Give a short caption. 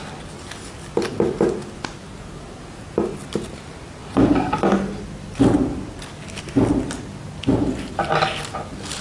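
Pink paper flower petals rustling and crinkling in short, irregular bursts as they are handled and pressed together.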